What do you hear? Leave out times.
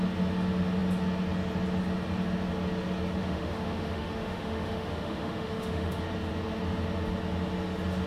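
Holeless hydraulic elevator travelling: a steady low hum from its hydraulic drive, with an even hiss over it.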